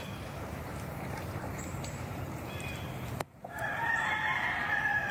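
Poultry calling: a short burst of calls at the start, then one long drawn-out call lasting almost two seconds, over a steady low rumble.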